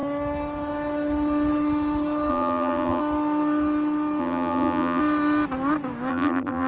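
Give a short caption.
Arctic Cat Sno Pro 600 two-stroke snowmobile engine held at steady high revs while skipping across water.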